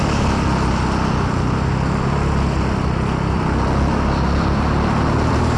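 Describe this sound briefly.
A go-kart's small petrol engine running hard, heard from on board the kart. Its pitch rises and falls as it accelerates and lifts through the corners.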